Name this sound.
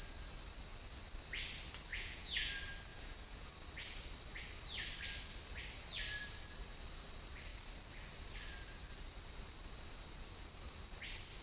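insect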